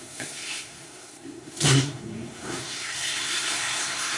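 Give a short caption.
Toilet flushing: a loud clunk.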